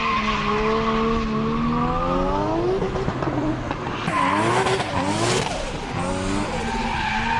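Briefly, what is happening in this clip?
Toyota 2JZ straight-six in a drifting Opel Omega, revving hard, its pitch climbing and dropping again and again, over the squeal of the rear tyres spinning and sliding.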